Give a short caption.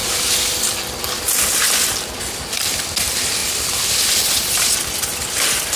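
A knife chopping through tall grass stalks: a dozen or so sharp, irregular cracks, with the rustle of stems and leaves between them.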